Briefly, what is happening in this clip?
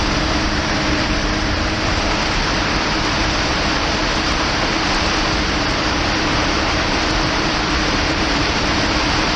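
Kawasaki Ultra 300X jet ski's supercharged four-cylinder engine running at a steady high cruising speed. A constant hum with low steady tones sits under a loud, even rush of wind and water on a handlebar-mounted camera.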